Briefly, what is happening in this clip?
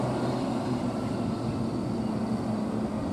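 Engines of a dump truck and a Toyota HiAce minibus driving away around a bend: a steady low engine drone that fades as they move off.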